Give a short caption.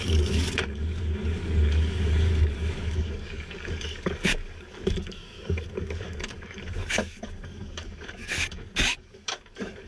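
Racing speedboat's engine running loud, heard from inside the cockpit.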